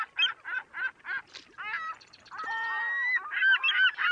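Birds honking: a quick run of short honks, about three a second, then a longer call and several birds honking over one another near the end.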